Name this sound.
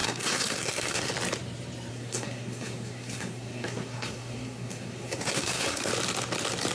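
plastic packaging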